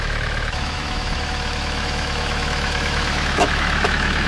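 An SUV's engine idling steadily, with two short clicks near the end.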